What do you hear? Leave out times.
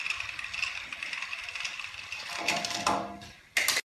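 Battery-powered TrackMaster toy train motors whirring with a ratcheting gear clatter.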